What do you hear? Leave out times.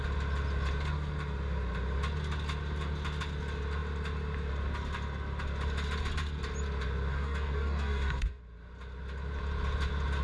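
Skid steer loader engine running steadily, heard from inside the caged cab.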